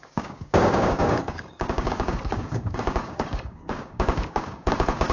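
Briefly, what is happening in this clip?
Automatic rifle fire in a gunfight.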